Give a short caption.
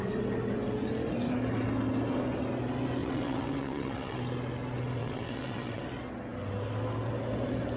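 Heavy diesel engines of a John Deere 550K crawler dozer and a motor scraper working under load as the dozer push-assists the scraper stuck in mud.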